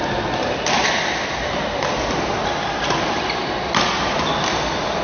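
Badminton rackets striking a shuttlecock during a rally: a few sharp hits, about a second in, at two seconds, and the loudest about four seconds in.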